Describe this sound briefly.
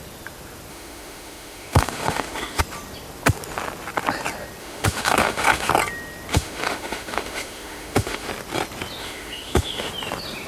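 A small wooden-handled spade chopping down into grassy soil again and again.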